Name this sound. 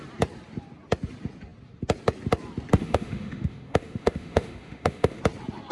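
fireworks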